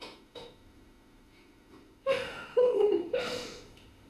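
Two soft brief rustles near the start, then a little after two seconds a person's voice in three short wordless bursts.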